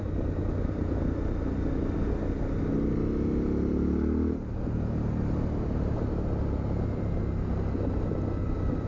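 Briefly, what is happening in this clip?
Suzuki V-Strom 1050XT's V-twin engine running under way at road speed, with wind noise.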